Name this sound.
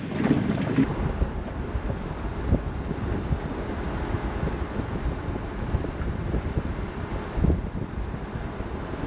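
pickup truck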